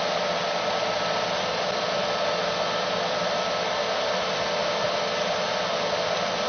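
Anycubic Kobra 2 Neo 3D printer running while it extrudes filament: a steady fan-like whir with a few faint steady tones from the printer's motors.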